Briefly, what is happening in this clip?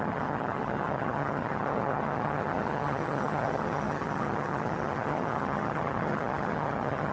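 Steady distant outdoor rumble of traffic and aircraft engines, an even rushing noise with no distinct events.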